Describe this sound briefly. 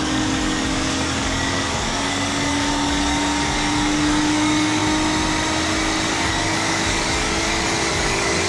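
Acura TL's V6 engine, fitted with a Takeda aftermarket air intake, running under load on a chassis dynamometer, its front tyres spinning the rollers. The engine note rises slowly and steadily through the pull over a constant rush of tyre-on-roller noise.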